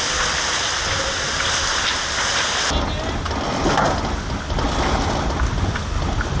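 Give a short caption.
Wind buffeting the microphone and water rushing past the hull of a Multi50 racing trimaran under sail.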